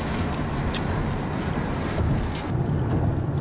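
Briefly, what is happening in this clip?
Steady low rumble of road and engine noise inside a moving car's cabin, with a few faint sharp clicks.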